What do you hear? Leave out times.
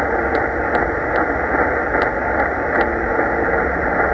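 Shortwave static on 4625 kHz from a Tecsun S-2200x receiver's speaker: a steady hiss filling a narrow band, with the UVB-76 'Buzzer' station faintly buried in the noise floor.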